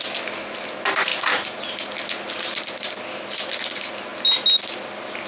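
Plastic clicks and knocks as the AL-9000L electrochemical breathalyzer is handled and set down in its hard plastic case, then two short high beeps from the breathalyzer about three-quarters of the way in, as it warms up for a measurement.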